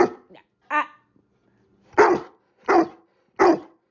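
Dog barking back at its owner after being told no: a short bark, a higher, more drawn-out yelp about a second in, then three short barks in a steady rhythm.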